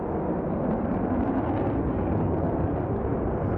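Jet noise from the Avro Vulcan B2 bomber XH558's four Rolls-Royce Olympus turbojets in flight overhead: a loud, deep, steady rushing roar that slowly grows louder.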